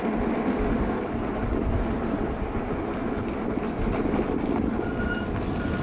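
Wind rushing over the microphone with the rumble of the Juiced HyperScrambler 2 e-bike riding along, steady throughout. A faint, brief high whine sounds twice near the end.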